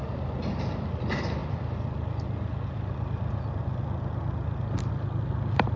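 Low, steady rumble of an approaching train's diesel locomotive, with two sharp ticks about a second apart near the end.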